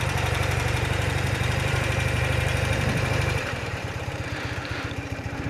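Old BMW motorcycle's engine running at low speed while the bike rolls slowly. About three and a half seconds in, the engine note drops and gets quieter as the throttle is eased off.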